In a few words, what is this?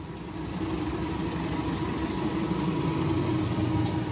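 train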